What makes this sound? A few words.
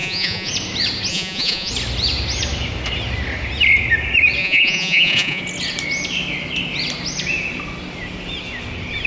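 birds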